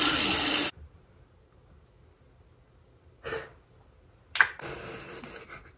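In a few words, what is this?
water tap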